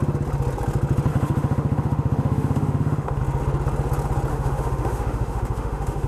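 Motorcycle engine running steadily while riding, heard close up from the bike as an even, rapid pulsing; the note shifts slightly about two and a half seconds in.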